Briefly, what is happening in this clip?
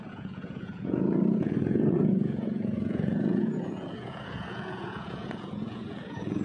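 Slow city street traffic: motorcycle and vehicle engines running close by.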